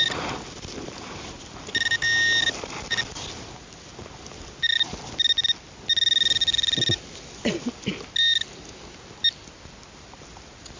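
Garrett AT Pro metal detector beeping: short and longer bursts of one high steady tone, about half a dozen over the span, as the coil is swept over a target in the ground. Faint scraping sounds come between the beeps.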